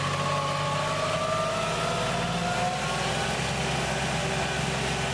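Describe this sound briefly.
Tractor engine running steadily while plowing snow.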